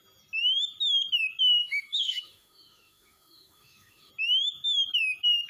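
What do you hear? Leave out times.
Oriental magpie-robin singing in full voice.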